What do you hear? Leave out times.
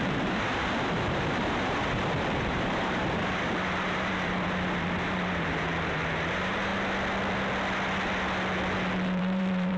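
RC model airplane's motor and propeller, heard from on board: a steady loud drone under heavy wind rush over the microphone, its pitch stepping up and down a few times.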